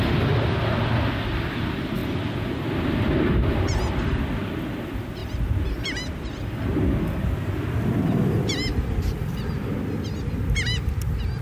Soundscapes > Nature
2 C-17s fly by at beach
Recorded mid-Cape Cod, Bay Side Spring '25 on iPhone 16
fly-by, military, cargo, propeller, planes, c-17, plane, airplane, aircraft, aviation